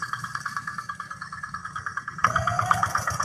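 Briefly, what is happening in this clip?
Quick G600 hand tractor's single-cylinder diesel engine running steadily under load, working a flooded rice paddy, with a fast, even train of firing pulses.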